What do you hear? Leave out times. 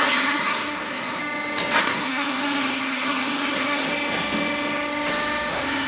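The electric drive of an overhead barn grab crane (hay crane) whining steadily as it carries a grab-load of fresh-cut grass.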